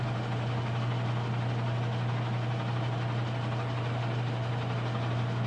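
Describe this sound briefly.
Weiler DA260 engine lathe running with the spindle turning and no cut being taken, in its low spindle-speed range: a steady hum from the headstock drive.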